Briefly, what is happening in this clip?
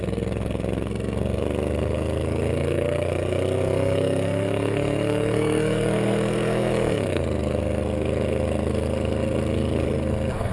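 Ford F-150's 5.4-litre V8 running through straight-piped 2.25-inch true dual exhaust with no mufflers, heard right at the tailpipe while driving.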